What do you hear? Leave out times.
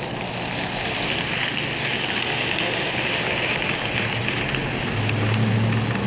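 N scale model train running past on the layout.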